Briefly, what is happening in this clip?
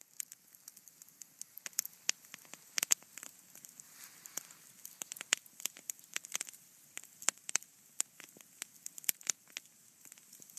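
Wood campfire burning and crackling, with many irregular sharp pops and snaps over a faint hiss.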